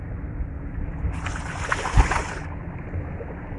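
Wind rumbling on the microphone over the sound of bay waves. Around the middle comes a brief louder rush with a single sharp thump.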